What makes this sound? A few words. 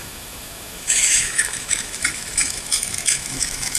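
gimbal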